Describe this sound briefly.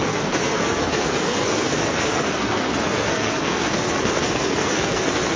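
Steady rushing wind and road noise from a moving vehicle, continuous and unbroken.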